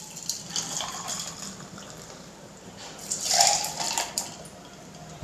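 Strained cucumber juice poured from a plastic bowl into glasses over ice cubes, a steady splashing pour that grows louder for a moment a little past halfway.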